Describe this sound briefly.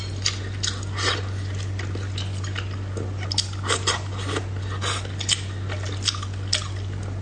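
Wooden chopsticks clicking and scraping against a ceramic bowl of fish in sauce, mixed with close-miked chewing and mouth sounds, over a steady low hum.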